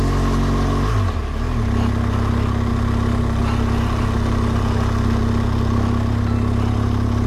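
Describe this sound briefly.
BMW R1200GS boxer-twin engine running under load as the motorcycle climbs a rough track, steady and loud.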